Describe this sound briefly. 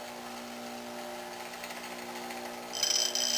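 Bench grinder running with a steady hum.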